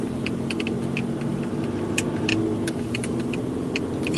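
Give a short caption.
Steady low hum of a car's engine and tyres heard from inside the cabin while driving, with scattered faint ticks.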